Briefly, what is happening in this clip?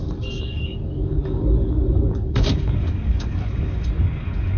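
Steady engine and road rumble of a car driving in city traffic, heard from inside the cabin.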